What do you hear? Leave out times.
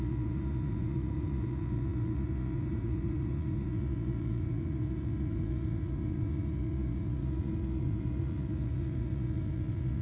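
Boeing 737-800's CFM56-7B jet engines heard from inside the passenger cabin: a loud, steady rumble with a strong hum.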